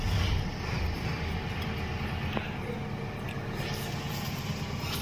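Potter's wheel spinning while wet clay is thrown on it: a steady low mechanical rumble.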